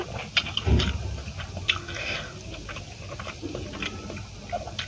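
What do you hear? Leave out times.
A person chewing mouthfuls of rice, potato curry and greens eaten by hand, with many short, sharp mouth smacks and small crunches spread unevenly through the chewing.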